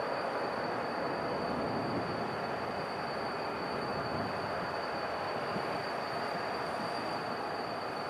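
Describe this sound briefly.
Freight train rolling through a rail yard, with a steady noise and a thin, high squeal held throughout.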